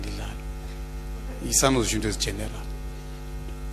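Low, steady electrical mains hum from the microphone and sound system, with a man's voice saying a few words about halfway through.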